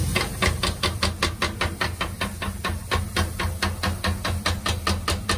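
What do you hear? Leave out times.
Vegetables sizzling steadily on a hot flat-top steel griddle.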